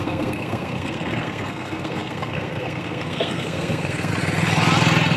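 A motor vehicle's engine running steadily, getting louder near the end.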